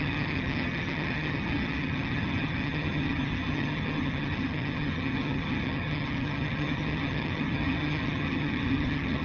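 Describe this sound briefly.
Ultralight aircraft engine and propeller running with a steady drone on short final approach.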